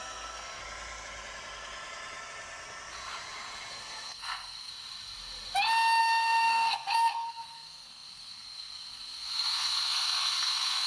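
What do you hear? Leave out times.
Model steam locomotive's sound system: a steady running hum.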